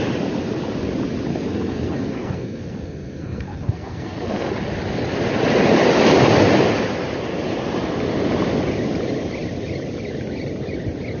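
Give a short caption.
Surf breaking on a beach, waves washing up and drawing back.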